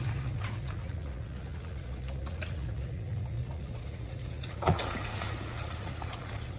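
Chevrolet Colorado pickup engine idling with a low, steady hum, with scattered light clicks and one sharper click about four and a half seconds in.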